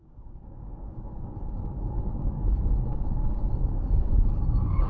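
Dashcam recording of a car driving: a steady low rumble of engine and tyre noise. It starts suddenly just after the start and grows louder over the first two seconds.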